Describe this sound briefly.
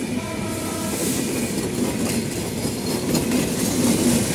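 Bangladesh Railway diesel-electric locomotive approaching with a strong low engine drone.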